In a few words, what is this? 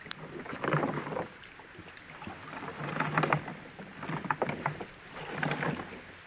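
water splashing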